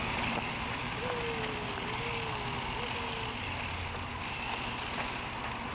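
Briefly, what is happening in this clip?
A small remote-control toy car drives across asphalt under a steady noise.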